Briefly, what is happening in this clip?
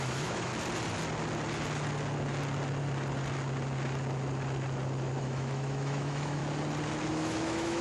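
Motorbike engine running on the move.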